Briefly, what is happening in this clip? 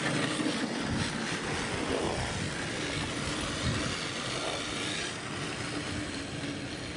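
Radio-controlled drift car sliding on asphalt: a steady hiss of its tyres scrubbing across the surface, with its electric motor whining up and down as the throttle changes.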